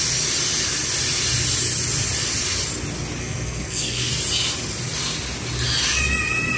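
Pen scratching on paper in short strokes as words are written on a card, over a steady hiss. A brief high tone sounds near the end.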